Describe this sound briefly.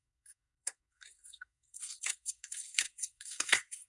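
Glossy slime being pushed out of a clear plastic cube tray, giving scattered soft clicks and sticky pops.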